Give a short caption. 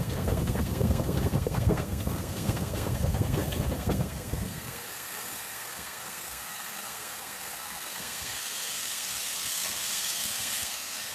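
Steam train running, heard from a carriage.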